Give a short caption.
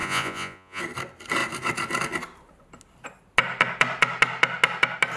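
Steel wire brush scrubbing rust off an old iron pocket-knife blade on a wooden board.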